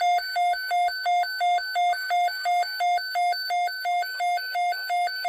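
Midland weather radio's alert alarm beeping, a rapid even train of about three high-pitched beeps a second, sounding because it has picked up a storm watch alert.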